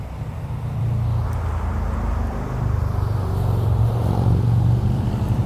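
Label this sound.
car engine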